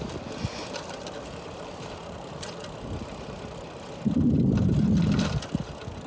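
Bicycle being ridden on an asphalt path: steady low tyre and drivetrain noise with a couple of small clicks, and a louder low rumble lasting about a second and a half just past the middle.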